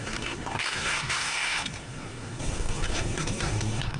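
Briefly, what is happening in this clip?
Cordless drill-driver running in short bursts as it spins off the fuel-line fittings on a BMW diesel engine's fuel rail, with metal clinks as the parts come loose.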